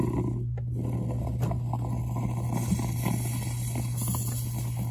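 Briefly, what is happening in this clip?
Can of Great Stuff Gap and Crack Sealer expanding foam hissing in spurts as foam is sprayed through its straw into a hole.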